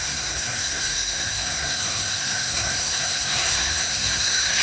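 Steady hiss of a gas stove burner under a tawa, with a couple of faint brief sounds near the end.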